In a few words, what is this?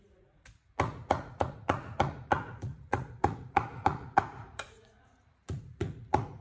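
knife chopping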